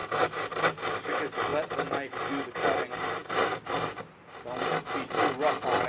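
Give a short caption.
Serrated drywall jab saw sawing through a sheet of drywall in quick back-and-forth rasping strokes, in several runs broken by short pauses.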